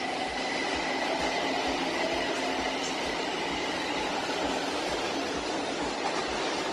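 São Paulo Metro train pulling out along the platform, its cars rolling past with a rhythmic clatter of wheels over the rails and a faint steady motor whine.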